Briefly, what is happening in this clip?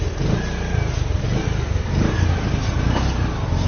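Motorcycle engine running while riding, its pitch rising and falling as the bike speeds up and slows, over a low road and wind rumble.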